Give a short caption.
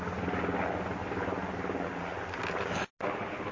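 Helicopter flying low overhead, its rotor blades chopping rapidly over a steady engine drone.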